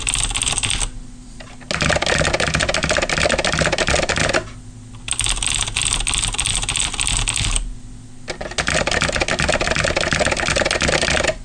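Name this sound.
mechanical keyboard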